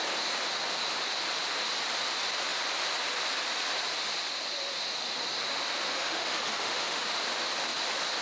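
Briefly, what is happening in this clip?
Small sea waves breaking and washing up a sandy, rocky shore: a steady rush of surf with slow swells in loudness.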